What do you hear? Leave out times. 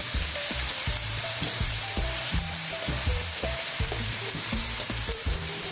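Minced garlic and sliced chili sizzling in hot olive oil in a wok, with a spatula stirring and scraping against the pan.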